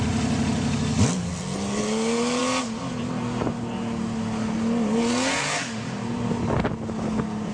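Two-seat IndyCar's engine running at low revs at slow street speed. It starts lumpy and low, rises in pitch about a second in, then holds a steady note with small dips and lifts of the throttle. A short rush of noise comes near the middle.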